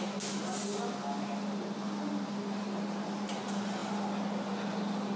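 Wire-feed (MIG) welding arc crackling steadily, with a few sharp spatter pops and a steady hum underneath.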